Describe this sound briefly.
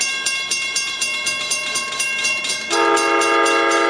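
An ACE commuter train sounds its horn in the standard grade-crossing pattern: long, long, short, long. The last blast drops in pitch as the train comes alongside.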